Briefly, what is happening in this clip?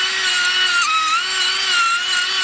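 Handheld grinder grinding a rusty steel exhaust pipe: a steady, loud, high whine whose pitch dips and recovers each time the wheel is pressed into the metal. The metal is being ground away around a cracked weld to clean it up before a patch is welded over the hole.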